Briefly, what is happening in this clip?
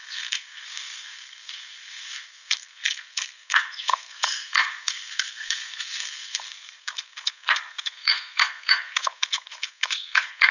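Speckled stone pestle pounding raw boneless chicken in a black stone mortar.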